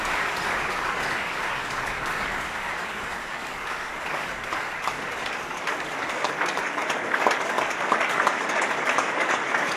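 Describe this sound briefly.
Audience applauding.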